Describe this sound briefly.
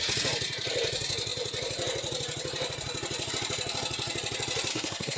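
Small engine of a ride-on vehicle running as it is driven along.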